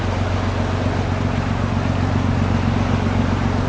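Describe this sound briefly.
A boat's engine running steadily, a low even hum, under a haze of wind and water noise.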